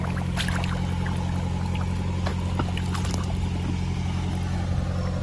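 Soft sloshing and small splashes of wading through shallow water, with scattered light ticks, over a steady low hum.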